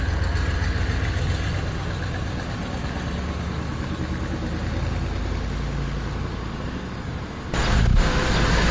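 1984 Chevy K10 pickup's small-block V8 running as the truck drives slowly along the street, a low rumble at a distance at first. After a sudden cut about seven and a half seconds in it is closer and louder, with a low thump just after.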